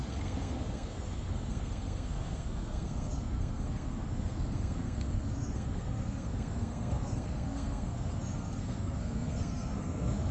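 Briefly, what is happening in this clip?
Outdoor urban park ambience: a steady low rumble of city background noise.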